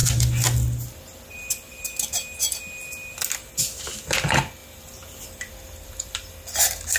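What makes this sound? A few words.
water pouring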